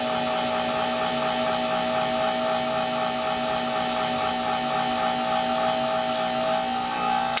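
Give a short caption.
Wax-cylinder shaving machine running steadily as its cutter takes a final light cleanup pass that erases a wax cylinder record, together with a shop vac drawing up the shavings: a steady motor hum and whine over a hiss.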